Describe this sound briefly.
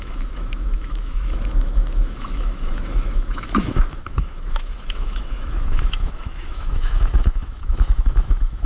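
Sea water splashing and sloshing around a surfboard, with wind buffeting the microphone.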